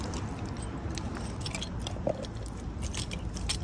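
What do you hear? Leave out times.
American Pit Bull Terrier gnawing a raw meaty bone, with irregular clicks and the jangle of its metal chain and collar clip as it moves its head.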